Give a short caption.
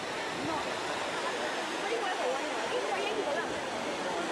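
Trevi Fountain's water cascading over its rockwork into the basin, a steady rushing.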